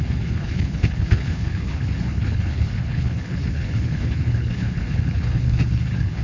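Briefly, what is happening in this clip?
Farm tractor engines idling, a steady low running sound that holds unchanged throughout.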